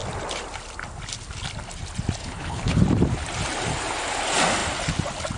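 Wind buffeting the camera microphone in uneven low gusts, over the hiss of small waves washing onto a sandy shore, with a louder rush about four and a half seconds in.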